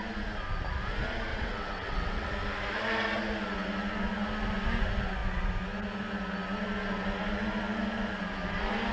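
Tricopter's three brushless motors and propellers buzzing steadily as it hovers low, the pitch wavering slightly up and down.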